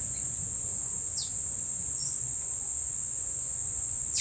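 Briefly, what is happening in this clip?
Steady high-pitched drone of insects, with a few short bird chirps scattered through it.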